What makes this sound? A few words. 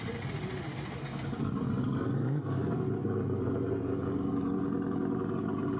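car engine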